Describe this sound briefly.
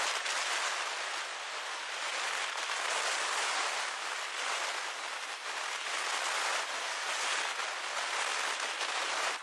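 Class 66 diesel locomotive hauling a loaded stone train slowly over pointwork.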